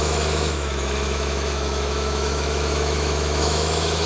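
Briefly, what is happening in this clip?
Caterpillar 320CL excavator with a Cat 3306 inline-six diesel, running under load while digging and loading rock: a steady engine note with a hydraulic whine that rises and falls as the boom, stick and bucket move.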